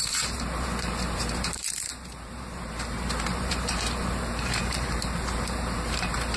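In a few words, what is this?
toy handling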